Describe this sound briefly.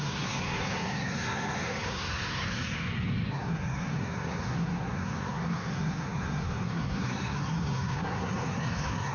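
Tractor engine running steadily under load, driving a rear-mounted Maschio mulcher that shreds dry crop straw.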